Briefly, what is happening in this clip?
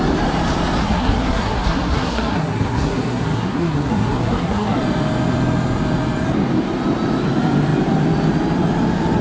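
Sur Ron electric bike with a Track N Go snow track kit running over snow.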